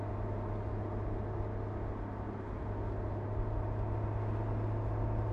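Mercedes-AMG CLS 53 driving at a steady speed, a constant engine hum under a spread of road and wind noise. It cuts in suddenly just after the start.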